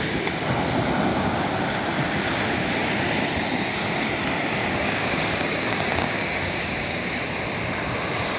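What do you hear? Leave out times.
Ocean surf.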